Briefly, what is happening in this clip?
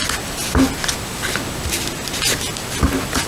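A clear stamp being inked on an ink pad and pressed onto cardstock.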